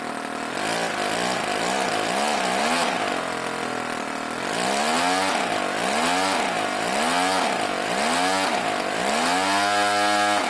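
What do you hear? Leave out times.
Toyan FS-L200 inline two-cylinder four-stroke glow model engine running steadily at idle.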